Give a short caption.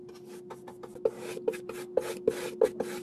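Paintbrush bristles brushing paint onto wooden furniture panels and trim: soft repeated scratchy strokes.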